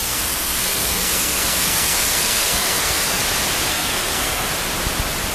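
Steady hiss of microphone static with no speech coming through, the sign of a wireless microphone dropping out as its batteries fail. Two faint thumps come a little after four and a half seconds in.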